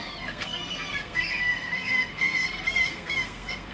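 A flock of birds calling in quick, repeated, arching calls, loudest in the middle, over a faint steady tone.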